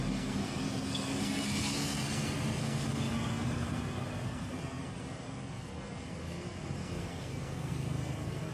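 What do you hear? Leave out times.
Urban street traffic, with motorcycles and cars passing.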